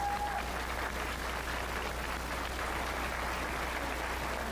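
An audience applauding, a steady dense patter of many hands clapping.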